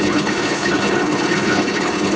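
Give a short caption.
Wood lathe motor running steadily with a hum while a turned chisel handle spins in the chuck.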